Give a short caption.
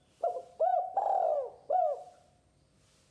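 Spotted dove (tekukur) cooing.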